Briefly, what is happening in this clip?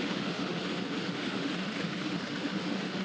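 A car driving fast: a steady engine drone under heavy, even wind and road noise, heard from inside the car.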